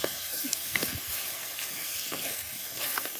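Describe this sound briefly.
Raw chicken pieces frying in hot oil in an aluminium kadai.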